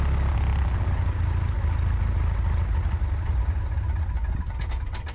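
Cessna 150's four-cylinder Continental O-200 engine idling steadily, then shut down: about four and a half seconds in it runs down, with a handful of last irregular pops as the propeller stops.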